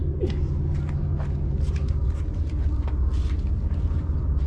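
Steady low outdoor rumble with scattered light clicks and rustles.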